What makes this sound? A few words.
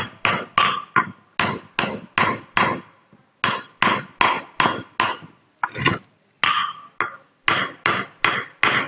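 hammer and chisel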